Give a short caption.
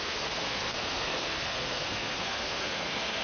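Heavy rain falling steadily onto water and bush: an even, unbroken hiss.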